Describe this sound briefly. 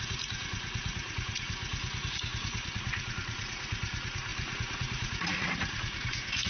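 Small motorcycle engine running steadily with a fast low pulsing beat while riding over a dirt road.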